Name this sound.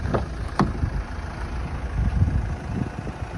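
car door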